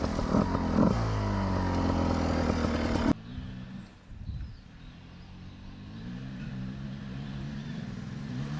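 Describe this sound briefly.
Enduro motorcycle engine revving up and down, loud and close.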